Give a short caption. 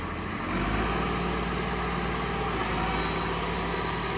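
Diesel tractor engine pulling a trolley loaded with wet soil, under load.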